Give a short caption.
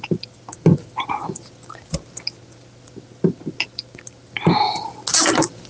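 Hands fastening plastic canvas pieces onto a metal wire wreath form: scattered light clicks, taps and rustles of plastic against wire.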